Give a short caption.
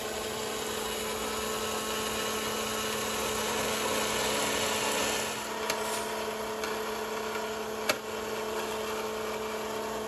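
Metal-cutting band saw running and cutting through a steel two-stroke expansion-chamber exhaust pipe: a steady motor and blade hum, with a few short sharp clicks.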